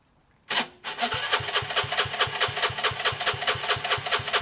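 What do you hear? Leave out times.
Gilera DNA 125's single-cylinder four-stroke engine starting.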